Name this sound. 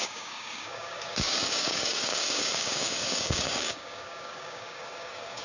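welder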